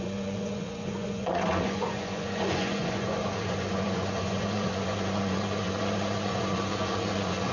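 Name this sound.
washing machine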